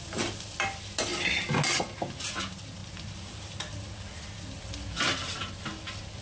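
Metal spoon scraping and stirring spine gourd pieces in a metal kadai over a light frying sizzle, mixing in the masala and chilli powder. The scrapes come irregularly, and the loudest is about one and a half seconds in.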